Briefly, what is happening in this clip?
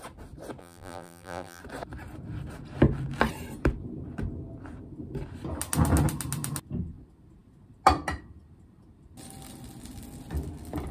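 Kitchen knife cutting through a crusty salt-butter French roll on a wooden board, with small crackles and knocks.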